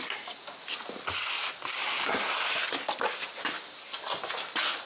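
Irregular hisses of compressed air from the all-wood model 'Minnie' traction engine, the longest lasting about half a second, mixed with light clicks and knocks of its wooden levers and gearing being worked by hand.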